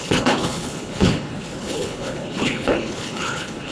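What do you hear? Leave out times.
Irregular knocks and thuds from handling a flat-screen TV and its cardboard box.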